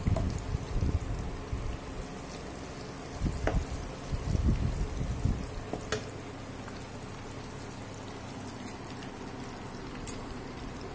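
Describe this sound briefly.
Oil sizzling as teasel gourd pakoras deep-fry in a pan, with a metal slotted spoon clicking and clinking against the pan now and then. A steady low hum runs underneath.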